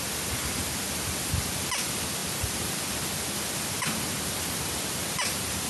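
Three short, high, quickly falling chirps from a small animal, one to two seconds apart, over a faint low rumble.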